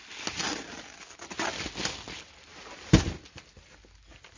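Plastic pallet stretch wrap crinkling and rustling as a large cardboard carton is handled, with a single heavy thump a little past halfway as the box is set down.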